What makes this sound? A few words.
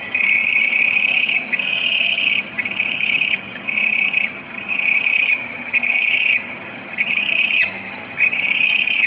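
owl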